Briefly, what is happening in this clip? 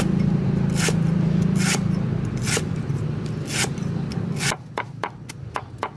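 Hand-forged leaf-spring steel cleaver slicing through lemongrass stalks and striking a round wooden chopping block.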